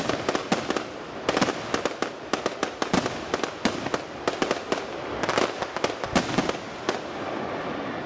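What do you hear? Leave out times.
Fireworks display: a dense, rapid barrage of bangs and crackles from bursting aerial shells and rising stars.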